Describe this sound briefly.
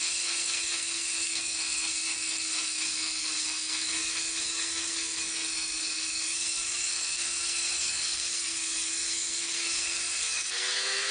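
Electric angle grinder grinding the tip of a Harley Panhead rocker arm to correct its geometry for a high-lift cam, its motor whining at a steady pitch with a grinding hiss.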